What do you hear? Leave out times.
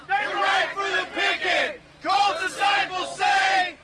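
A group of people shouting together in unison, a loud chant in several phrases with short pauses between them.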